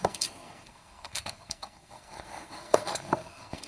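Cardboard parcel box being handled and turned on a wooden table: a few faint, scattered taps and scrapes.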